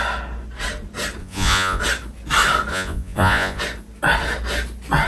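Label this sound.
breathing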